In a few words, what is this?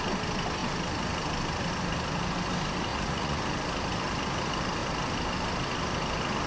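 tram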